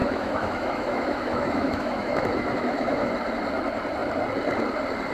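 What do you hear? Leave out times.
OO gauge model train running on a garden railway, heard close up from on board: a steady mechanical whirring and rattling of motor, gears and wheels on the track, with fine rapid clicking and a few louder clicks.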